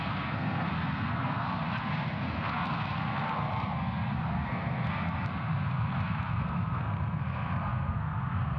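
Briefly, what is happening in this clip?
Fokker 100's two Rolls-Royce Tay turbofans spooling up for takeoff.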